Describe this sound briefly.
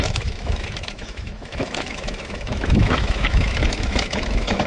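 Mountain bike (Scott Spark RC) descending a rough trail: an uneven, gusting wind rumble over the microphone, with tyre noise and scattered clicks and knocks from the bike rattling over the ground.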